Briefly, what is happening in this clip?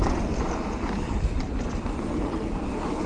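Full-suspension mountain bike descending a dirt trail at speed: continuous knobby-tyre rumble on dirt, with chain and frame rattle and wind on the microphone.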